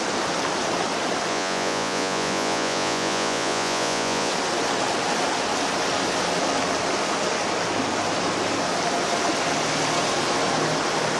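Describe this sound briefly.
Fast mountain river rushing over rocks: a steady, even rush of water.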